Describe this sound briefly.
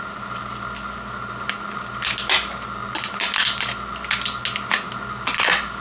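Plastic shrink wrap on a two-pack of deodorant sticks crackling and snapping as hands work it loose and peel it off.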